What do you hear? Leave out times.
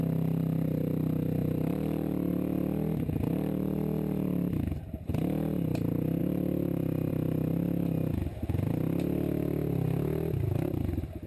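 Dirt bike engine under throttle, held at high revs in long pulls broken by brief sharp drops in revs.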